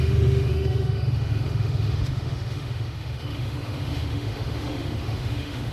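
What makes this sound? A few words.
vehicle engine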